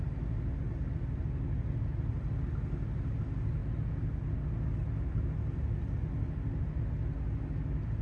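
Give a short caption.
Boat engine running under wind noise on the microphone.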